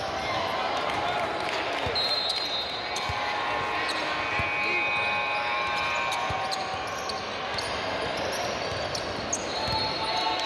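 A basketball game in a large gym: a ball dribbling on a hardwood court with repeated knocks, high sneaker squeaks, and players and spectators calling out.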